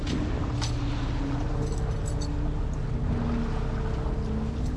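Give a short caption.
Wind buffeting the microphone over the steady drone of a fishing boat's engine and the wash of choppy water along the hull, with scattered short clicks and knocks.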